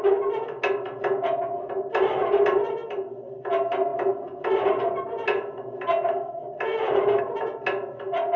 Corfu, Greece - Sound exploration no.1: Old Fortress, Corfu Island
Record made by: Alex and Konstantina